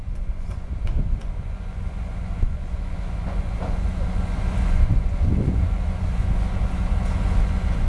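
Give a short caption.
Mobile crane truck's diesel engine running steadily.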